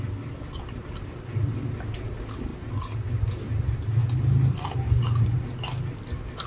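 Chewing crunchy breaded, deep-fried chicken proben (chicken proventriculus), with irregular crisp crunches and clicks, loudest about four to five seconds in.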